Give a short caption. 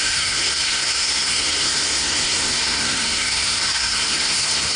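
E-Sky Honey Bee fixed-pitch RC helicopter hovering: a steady high-pitched whine of its electric motors and gearing with the buzz of the spinning rotors.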